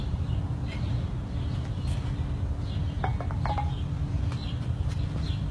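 Small birds chirping in short, repeated calls over a steady low rumble. About three seconds in, a brief clink of dumbbells being set down.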